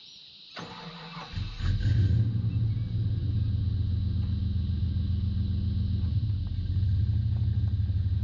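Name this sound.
mud motor engine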